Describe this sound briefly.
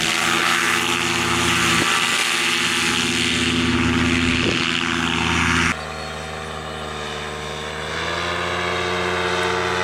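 Paramotor's Nitro 200 two-stroke engine and propeller running at full power for takeoff and climb.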